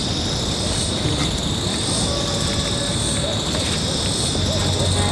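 Steady, high-pitched chorus of insects, with a higher note that swells and fades about once a second.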